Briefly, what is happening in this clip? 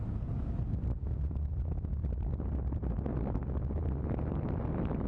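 Wind noise on the camera microphone from the airflow of paraglider flight: a steady low rush with irregular fluttering.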